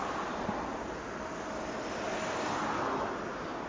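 Steady rushing outdoor noise that swells and fades twice.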